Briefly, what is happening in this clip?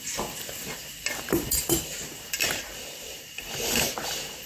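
Kitchenware clinking and knocking while food is being handled.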